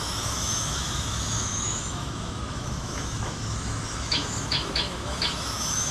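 Several RC cars running laps on a pavement oval, their motors giving a high whine that rises and falls in pitch as they pass, over a steady low rumble. A few short, sharp chirps come close together about four to five seconds in.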